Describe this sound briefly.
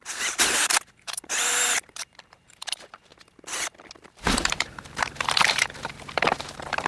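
Power drill running in several short bursts with a wavering whine, drilling out the pop rivets on a truck bumper's front license plate mount.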